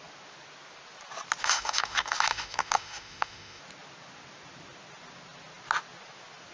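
A quick run of sharp clicks and taps over about two seconds, then a single click a few seconds later, over a faint steady hiss.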